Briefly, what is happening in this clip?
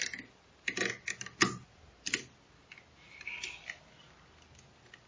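Small neodymium magnet balls clicking sharply as they snap together and are pressed into place by hand, in irregular runs of clicks.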